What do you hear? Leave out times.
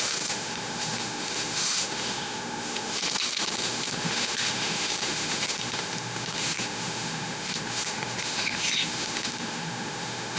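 Scratchy, crinkling rustle of a paintbrush's bristles as a cat bites and rubs at it, coming in scattered bursts.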